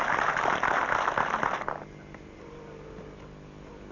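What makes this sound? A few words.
crowd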